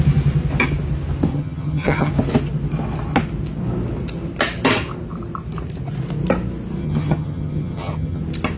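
A metal spoon clinking and scraping against a bowl and a glass jar while eating: short, sharp clinks at uneven intervals, about one a second.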